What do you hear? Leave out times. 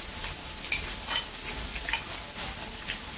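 A kitten chewing pieces of raw cucumber: irregular small crisp crunches and clicks.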